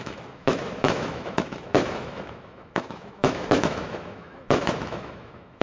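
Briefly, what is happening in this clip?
Two Six Red fireworks firing a fast series of aerial shots.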